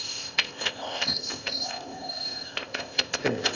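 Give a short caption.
Canon MF8280Cw printer's control panel giving short high beeps as its touchscreen keys are pressed.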